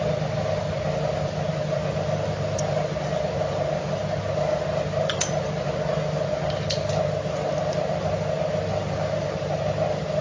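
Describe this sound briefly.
A few small sharp metal clicks as the clutch housing, its ball cage and tiny springs are handled.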